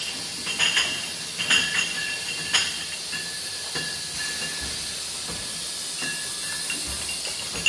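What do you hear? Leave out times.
Automatic beer bottle filler-capper running.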